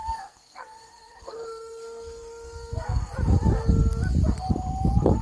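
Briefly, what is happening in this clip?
Hunting hounds baying and howling on the trail. Several long, drawn-out cries at different pitches overlap and waver.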